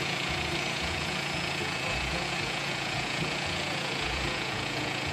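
Gasoline engine of a Woodland Mills portable band sawmill running steadily with an even, unbroken noise.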